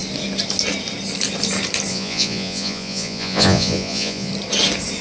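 Wet chewing and lip-smacking of a person eating forkfuls of pasta in cream sauce: many small soft clicks, with one louder smack about three and a half seconds in.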